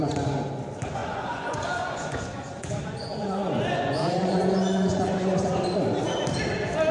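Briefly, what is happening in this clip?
A basketball being dribbled and bouncing on a hardwood gym floor during play, with men's voices talking throughout in the echoing hall.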